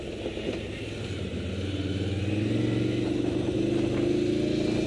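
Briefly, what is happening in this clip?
Motorcycle engine running at low speed, its pitch stepping and gliding up and down as the revs change.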